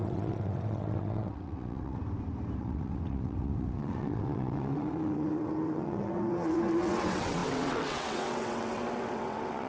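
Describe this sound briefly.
Drag racing cars' engines at full throttle: a car pulling away down the track.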